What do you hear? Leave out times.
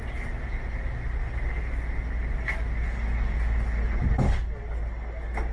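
Steady low engine rumble inside a moving bus.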